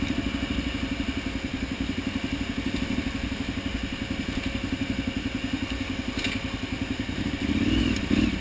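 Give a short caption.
KTM 990 Adventure's V-twin engine running at low, steady revs as the motorcycle crawls over a rocky trail.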